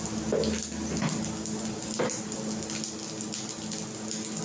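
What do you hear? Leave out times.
Wooden spatula scraping and knocking against a non-stick kadhai as rice is stirred and fried, with many irregular clicks, over a steady frying hiss and a low steady hum.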